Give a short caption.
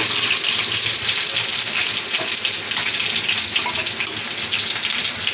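Steady hissing sizzle of onions frying in hot oil as wet ground masala paste is poured onto them, with small scrapes and taps of a spatula clearing the paste out of a steel mixer-grinder jar.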